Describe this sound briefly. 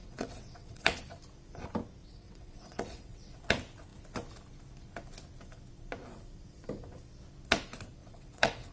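Kitchen knife slicing red chillies on a plastic cutting board.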